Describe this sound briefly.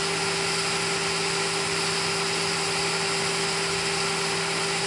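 Ender 3 S1 3D printer's hotend heat-sink fan whirring steadily with a constant hum.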